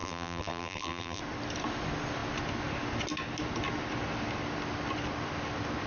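Adjustable wrench clicking against a brass refrigerant service valve on an air-conditioner condensing unit as it is turned, a few sharp metallic clicks, the loudest about half a second in and another cluster about two and a half seconds in, over a steady low hum.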